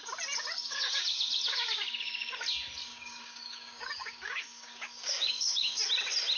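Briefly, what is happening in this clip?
Pan sauce simmering and sputtering around a seared venison tenderloin in a frying pan, giving off faint, high, chirping squeaks in clusters.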